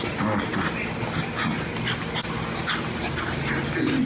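Two small dogs, a Morkie and a Schnauzer, play-wrestling and making short, irregular whimpering play noises and scuffles. A single sharp click comes about two and a half seconds in.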